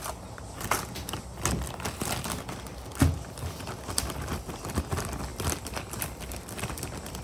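Clear zip-top plastic bag crinkling and rustling as it is handled, with sharp clicks and knocks from plastic slime containers inside it. A louder knock comes about two and a half seconds in.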